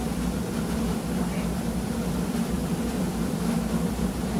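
Compact rice milling machine running with a steady mechanical drone.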